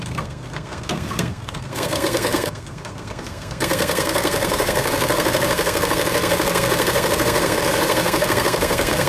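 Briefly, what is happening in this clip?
Juki industrial sewing machine stitching: a short burst.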